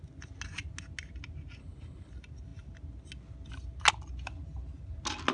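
Light clicks and taps of small plastic toy pieces being handled, with one sharper click about three and a half seconds in and a quick run of clicks near the end.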